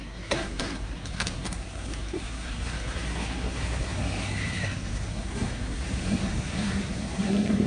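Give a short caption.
A work truck's engine running hard, heard from inside the cab as it races around the track.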